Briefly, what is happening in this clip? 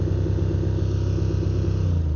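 Ducati Monster's V-twin engine running at a standstill.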